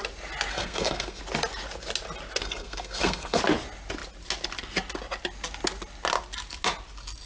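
Cardboard box of piston rings being opened and its paper and plastic wrapping handled: rustling and crinkling, with a few louder sharp crackles about halfway through and near the end.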